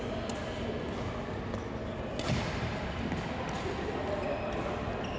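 Indoor sports-hall noise with a few sharp racket-on-shuttlecock hits, the loudest about two seconds in, and brief squeaks of court shoes on the floor mat.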